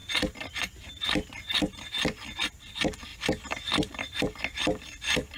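Repeated short axe blows against a wooden stick, a little more than two a second, hewing the end of the stick into a new handle for a sledgehammer.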